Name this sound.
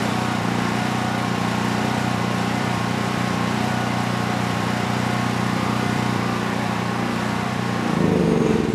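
generator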